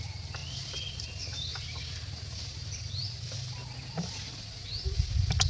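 Outdoor forest ambience: short high chirps of small birds, with light rustling and pattering in dry leaf litter as small monkeys move about. Under it runs a low rumble that turns louder and choppier about four and a half seconds in.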